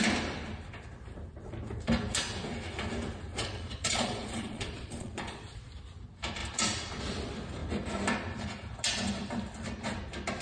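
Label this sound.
nuts and bolts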